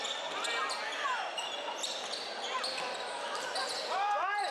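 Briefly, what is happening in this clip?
Basketball game sounds in a large, echoing gym: a ball dribbling on the hardwood floor amid shouting and chatter from players and people along the sidelines.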